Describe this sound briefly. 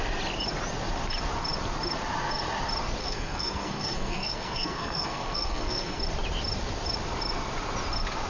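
Insects keep up a steady high drone and a regular repeated chirp throughout.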